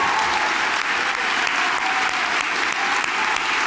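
Audience applauding. One clapper close by stands out from about a second in, clapping sharply about three times a second.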